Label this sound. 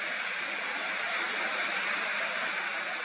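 surf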